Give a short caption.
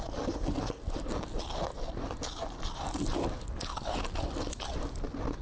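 Biting and chewing chunks of refrozen freezer frost: a dense run of crisp crunches.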